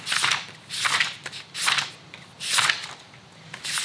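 Paper pages of a spiral-bound recipe notebook being flipped: five quick papery swishes, about one a second.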